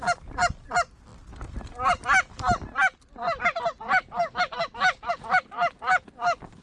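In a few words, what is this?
goose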